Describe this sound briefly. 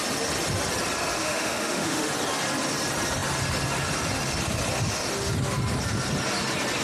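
Steady rush of water spraying and splashing from jets across the ride channel.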